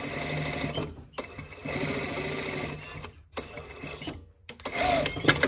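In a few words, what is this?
sewing machine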